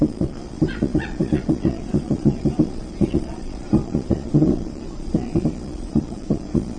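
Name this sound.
fireworks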